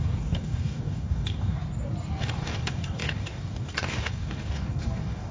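Light rustling and scattered sharp clicks over a low steady rumble, with a cluster of clicks about three and a half seconds in and again near the end.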